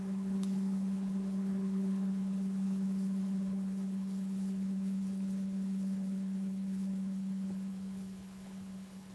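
Kyotaku, the Japanese zen bamboo end-blown flute, sounding one long low note that holds for about eight seconds and then fades. A faint click comes about half a second in.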